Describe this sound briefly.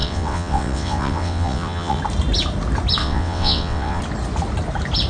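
Chickens foraging on bare ground and scattered greens, with many small irregular pecking taps and rustles, and a few short high bird chirps now and then.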